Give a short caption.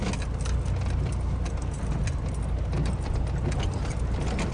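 Inside a vehicle's cab driving slowly over a rough, rutted dirt track: the engine runs steadily at low speed, with frequent clicks and rattles as the cab jolts.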